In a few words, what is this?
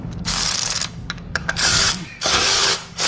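electric ratchet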